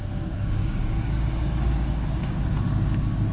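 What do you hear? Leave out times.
Classic cars arriving one after the other, each engine running at low speed as it drives up to the meet.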